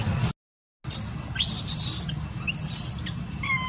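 Wild animal calls in the treetops. A cluster of high, quickly bending squeaky chirps comes about one and a half seconds in, then short arched whistled calls repeat near the end, over a steady low rumble. The sound cuts out completely for about half a second near the start.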